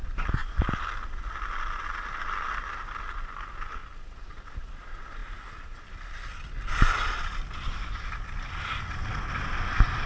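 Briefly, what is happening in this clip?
Skis running down a groomed piste, their edges scraping the snow, with wind rushing over an action camera's microphone.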